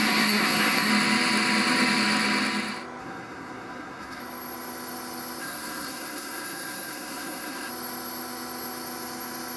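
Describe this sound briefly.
Metal lathe boring a 303 stainless steel part.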